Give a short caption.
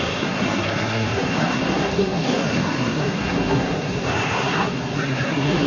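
A convoy of cars and jeeps driving slowly past.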